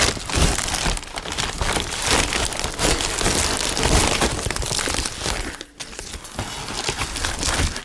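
Cardboard and paper packaging crinkling, crumpling and tearing as it is pulled open and off, with a short lull about five and a half seconds in.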